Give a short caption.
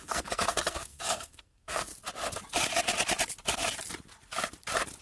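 A tool scraping and cutting into packed snow in rapid back-and-forth strokes, as when igloo snow blocks are cut and shaped.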